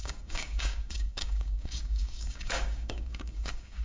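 A deck of heart-backed cards being shuffled by hand: irregular crisp clicks and slaps as the cards slide and snap against each other, a few louder ones, the loudest near the middle. A steady low hum runs underneath.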